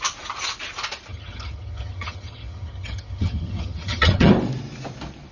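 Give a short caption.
Knocks and clatter of bar clamps and wooden parts being set and tightened for a glue-up, with a few sharper knocks.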